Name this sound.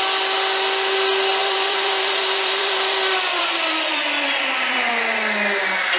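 router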